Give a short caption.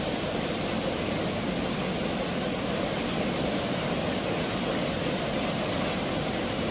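Steady rushing of water pouring through the sluice gate of a weir, an even noise with no change throughout.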